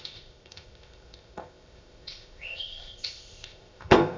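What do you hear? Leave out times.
Scattered clicks and a few sharper knocks from a metal mechanical keyboard case, its plate and switches being handled during assembly. Short high bird chirps sound several times in the background.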